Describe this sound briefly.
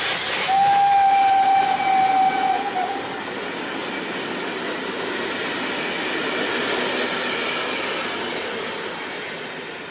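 Steam locomotive passing: a hiss of steam builds up.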